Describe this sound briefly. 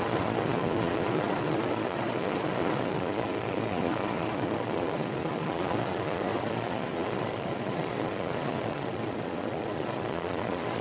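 Train running along the track: a steady noise of wheels on rail, with faint thin squeals from the wheels on the curves.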